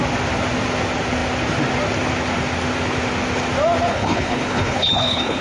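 A referee's whistle blown once, a short high blast near the end, before a free kick is taken. It sits over steady outdoor background noise with a low hum, and distant shouts about three and a half seconds in.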